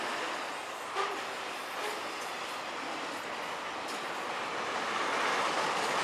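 Freight train of trailers on flatcars rolling past: steady wheel-and-rail noise from the passing cars. There is a brief sharp sound about half a second in.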